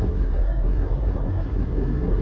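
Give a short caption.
Steady low rumble of a vehicle driving along a road, with wind buffeting the microphone.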